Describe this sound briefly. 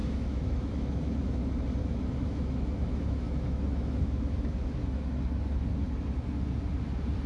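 Steady low rumble of a car driving on a wet road, heard from inside the cabin: engine and tyre noise, with a faint steady hum.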